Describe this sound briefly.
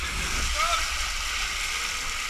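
River water rushing around an inflatable raft, a steady wash with a low rumble, and faint voices calling now and then.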